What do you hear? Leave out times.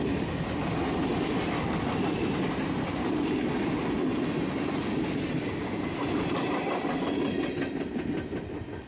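Diesel freight locomotive's air horn sounding in the long–short–long pattern for a grade crossing.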